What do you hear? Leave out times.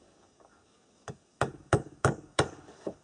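Hammer driving nails into wooden boards: a few light taps.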